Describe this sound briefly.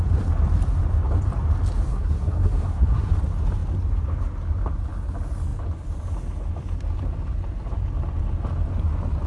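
Steady low rumble of a car driving on a gravel road, heard from inside the cabin: tyre and engine noise, with a few faint clicks.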